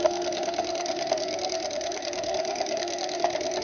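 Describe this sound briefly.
Small electric motor inside a homemade miniature diesel engine model running steadily, a continuous whir with a fine rapid ticking, as it spins the model's flywheel and radiator fan.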